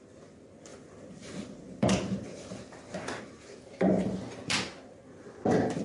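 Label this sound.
plastic bag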